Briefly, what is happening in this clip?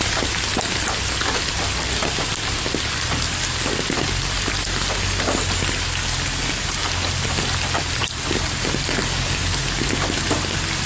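Steady rain falling, an even hiss with many individual drops striking a surface, a few louder drips standing out among them. A faint low rumble runs underneath.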